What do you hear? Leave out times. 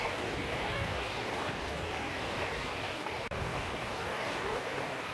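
Calm sea washing and lapping against a stone seawall and shore, a steady wash of surf.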